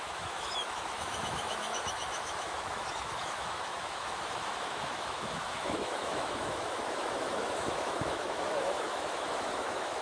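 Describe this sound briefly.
Steady wash of ocean surf, an even continuous rushing noise.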